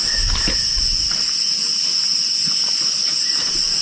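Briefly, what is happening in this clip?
Steady high-pitched drone of forest insects.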